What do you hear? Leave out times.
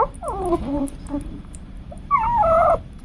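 A kitten mewing in five short, wavering cries while it licks at a sachet of cat treat; the fourth cry is the longest and loudest. Faint wet licking clicks come in between.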